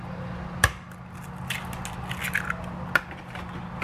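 Raw eggs being cracked into a plastic mixing bowl: two sharp taps of eggshell on the bowl's rim, about a second in and near the end, with scratchy shell crackling between them. A steady low hum runs underneath.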